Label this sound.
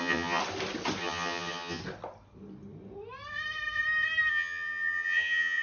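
cat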